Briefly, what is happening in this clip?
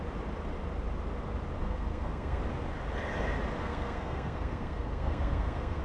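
Steady road-traffic noise with low wind rumble on an action camera's microphone while riding a bicycle.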